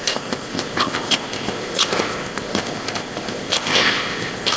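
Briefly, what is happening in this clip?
Badminton rally: rackets striking the shuttlecock in a quick exchange of sharp cracks, with players' footwork on the court in between.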